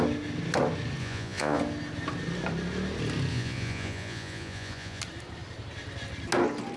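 Heavy knife chopping a dressed rabbit carcass into pieces on a thick wooden chopping block: sharp knocks, three in the first two seconds, a pause with a couple of light taps, then two more near the end.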